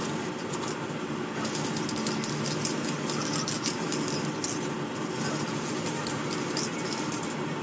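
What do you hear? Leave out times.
White paint being sprayed onto a plastic model hull: a steady spray hiss that drops briefly a few times, over a constant low hum.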